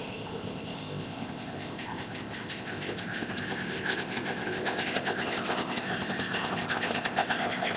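A 1.5-inch scale live-steam locomotive hauling riding cars on 7.5-inch gauge track, hissing steam, with a rapid run of even clicks that grows louder from about two and a half seconds in as it draws close.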